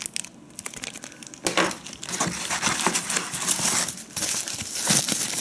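Thin plastic packaging film and bags crinkling as they are handled and pulled from the box's insert tray, with a brief lull about half a second in.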